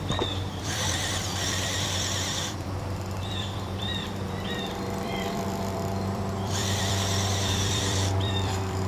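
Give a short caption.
Small birds calling repeatedly in short chirps over a steady low hum.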